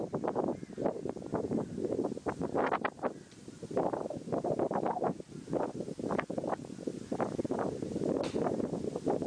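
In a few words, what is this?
golf club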